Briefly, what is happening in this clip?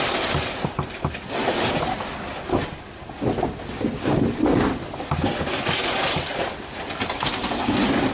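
Irregular rustling, scraping and knocking of caving gear being handled: plastic packets crinkling and a tackle bag being shifted.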